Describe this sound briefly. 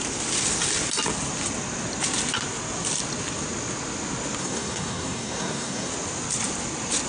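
Insects buzzing steadily at a high pitch.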